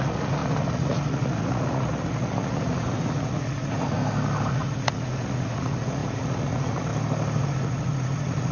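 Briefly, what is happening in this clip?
Jeep Cherokee XJ engine running steadily at low revs as the lifted truck crawls slowly through deep snow, with a couple of sharp clicks.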